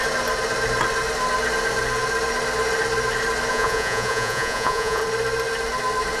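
KitchenAid stand mixer motor running steadily, its beater whipping egg white batter in a steel bowl, with a steady whine over a slow, regular low throb. A few light clicks sound over it.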